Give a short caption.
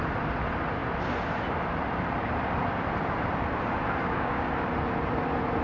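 Road traffic: a steady hum of vehicle engines and tyres.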